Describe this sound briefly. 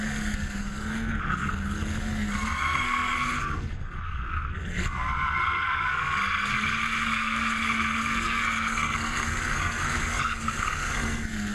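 BMW 325tds's M51 2.5-litre turbodiesel straight-six running hard as the car drifts, its revs dipping and climbing back several times. The tyres squeal through long stretches of the slides.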